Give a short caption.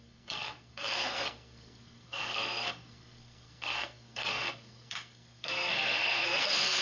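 Cordless drill boring an inch-deep hole into pressure-treated 2x2 lumber, its bit fitted with a depth stop: a few short trigger bursts.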